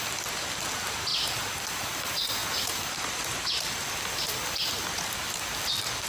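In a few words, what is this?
machete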